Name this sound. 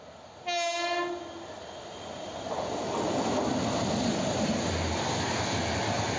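train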